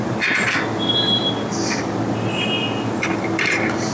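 A metal spoon scraping and clinking against a small serving pan as fried rice is spooned out onto a plate, with a few short clicks and brief ringing clinks.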